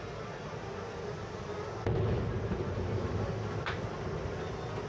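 Aerial firework shell bursting with one loud boom about one and a half seconds in, its rumble rolling on for a few seconds, with a fainter, sharper crack about two seconds later, over a steady low background rumble.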